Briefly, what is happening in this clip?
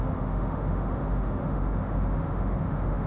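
A heavy diesel truck engine idling steadily, a low even hum.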